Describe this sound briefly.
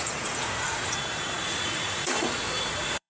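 Milk being poured from a glass into a steel saucepan.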